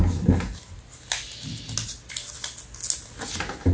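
A small sheet of origami paper being pressed and creased against a tabletop by hand: a few short, faint paper rustles and crinkles, with dull handling bumps at the start and near the end.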